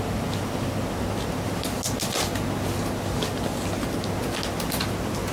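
Crinkly potato-chip-bag cat toy rustling and crackling as a cat moves about with its head inside it, with a quick run of sharp crinkles about one and a half seconds in and a few more near the end.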